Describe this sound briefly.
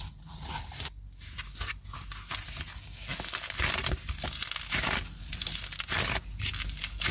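Soft, glitter-coated clay being squeezed, kneaded and pulled apart in the hands, making close, crackly crunching and tearing sounds in quick irregular bursts.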